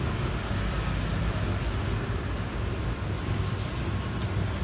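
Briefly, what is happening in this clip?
Street ambience with a steady low traffic rumble and background voices.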